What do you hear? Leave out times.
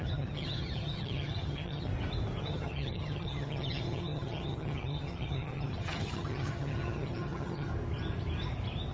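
Rural outdoor ambience.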